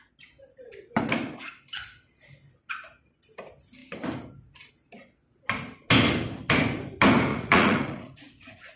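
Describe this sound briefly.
A white mallet striking the spine of a large knife again and again, driving the blade down through a grouper's body and backbone to cut it into steaks.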